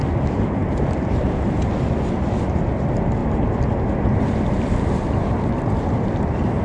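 Wind buffeting the microphone: a steady low rumble with no clear pitch, and a few faint light ticks above it.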